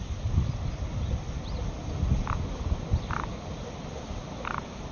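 Wind buffeting the microphone in uneven gusts, with three short calls from a small animal in the second half.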